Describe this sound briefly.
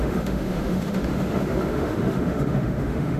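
Car interior: low engine and road rumble.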